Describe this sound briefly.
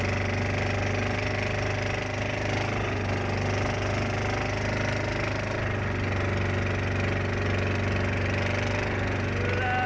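Bangka outrigger boat engines running steadily at speed, a loud continuous drone with a strong low hum.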